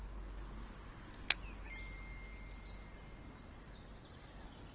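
Baitcasting reel during a cast: one sharp click about a second in, as the reel is engaged. A thin steady whistle follows for about a second and a half over faint outdoor background.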